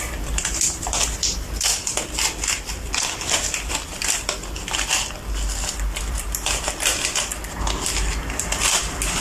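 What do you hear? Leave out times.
Crinkling and rustling of small plastic zip bags of craft beads being handled and opened, with scattered sharp clicks and taps at irregular intervals.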